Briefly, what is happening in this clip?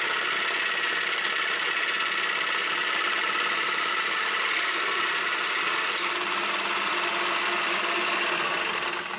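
Bosch jigsaw with an acrylic-cutting (PMMA) blade sawing through an acrylic sheet.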